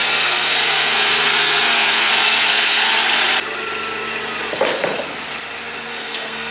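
Loaded logging truck's engine running steadily as it drives past on a dirt road, with a rushing noise over it that drops away suddenly about three and a half seconds in. A brief knock follows about five seconds in.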